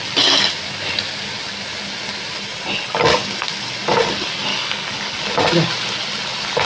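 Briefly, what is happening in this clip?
Chopped onion and chili sizzling steadily in a granite-coated wok.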